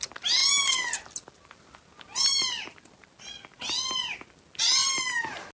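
A young kitten mewing four times in high, thin calls, each rising and then falling in pitch, with faint small clicks in between at the start.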